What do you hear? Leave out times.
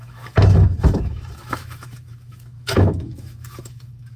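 Split firewood logs set down one after another onto a pickup truck's ribbed bed liner.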